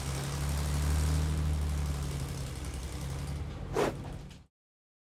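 Bulldozer's diesel engine running steadily, with a short, loud burst about four seconds in; the sound cuts off suddenly about half a second later.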